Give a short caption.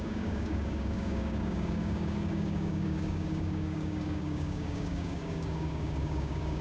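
Detroit Diesel Series 50 EGR inline-four diesel and Allison B500R6 automatic transmission of a 2001 Orion V transit bus, heard from inside the cabin while driving.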